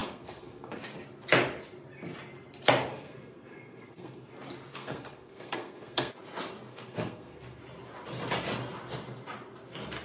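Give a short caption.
Irregular knocks, clicks and short scrapes of cabinet panels and door hardware being handled and fitted while a cabinet with a lift-up glass door is assembled, over a faint steady hum.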